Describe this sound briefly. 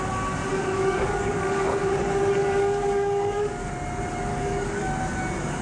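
Regional passenger train running, heard from inside the carriage: a steady rumble with wheels clicking over the rail joints.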